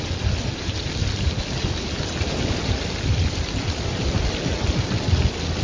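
Wind rumbling and buffeting on the microphone over a steady hiss.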